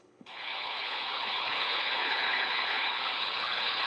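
Steady static hiss from an RCI-2980WX 11-meter CB radio's speaker between transmissions. It comes on suddenly about half a second in and cuts off near the end.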